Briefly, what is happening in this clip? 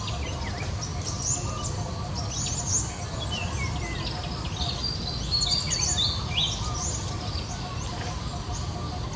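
Several wild birds chirping and calling, with many short high notes and a few quick falling whistles, over a low steady rumble.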